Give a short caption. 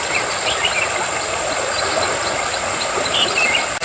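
Steady rush of a muddy, fast-flowing river, with a few faint short high chirps and a thin steady high tone above it.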